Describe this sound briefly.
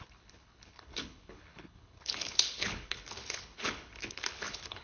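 Hands squeezing, stretching and pressing a large lump of bead-filled slime.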